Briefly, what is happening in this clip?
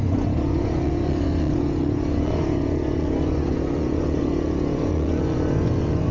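ATV engine running as the quad is ridden along a trail, its pitch rising and falling with changes of throttle.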